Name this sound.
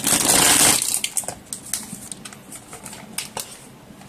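plastic bag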